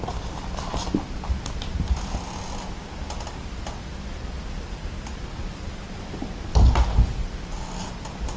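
Light clicks and taps of a cat's paws and claws striking wooden drawer fronts as it leaps at a wand toy, then one loud thump about six and a half seconds in as the cat lands on the top of the wooden chest.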